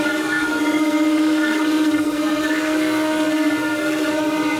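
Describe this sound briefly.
9 kW HSD air-cooled spindle of a CNC router running at high speed as its bit carves MDF, a steady pitched whine with a layer of cutting noise over it.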